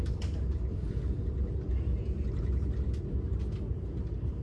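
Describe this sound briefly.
Steady low rumble of a moving train heard from inside the coach: wheels running on the rails. A few sharp clicks and knocks come through it.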